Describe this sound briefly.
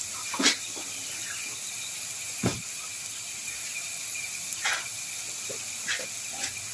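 Hot oil with garlic, onion and spices frying in a pan: a faint, steady sizzle.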